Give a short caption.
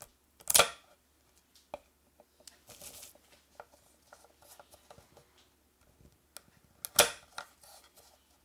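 Scissors snipping through raw chestnut shells on a wooden board.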